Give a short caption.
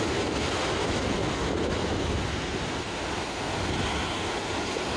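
Ocean surf breaking and washing up a sandy beach, an even rushing that swells and eases as each wave comes in.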